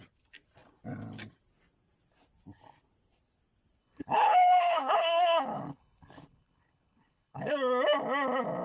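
An animal gives three long, wavering cries, each about a second and a half, with a short low sound about half a second in.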